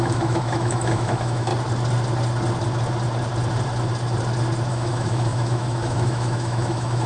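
Drill press running, its electric motor giving a steady low hum.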